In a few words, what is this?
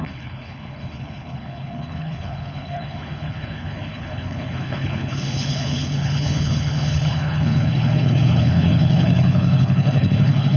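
diesel locomotive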